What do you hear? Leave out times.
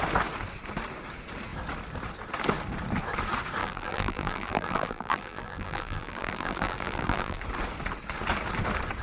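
Helmet-camera sound of a mountain bike descending fast over gravel and rocky trail: steady wind rush on the microphone with a constant rattle and clatter of tyres and bike over stones.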